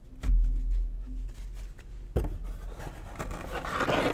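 A low bump about half a second in, then crinkling and tearing of a wrapper from about two seconds in, loudest near the end: a trading-card pack being torn open.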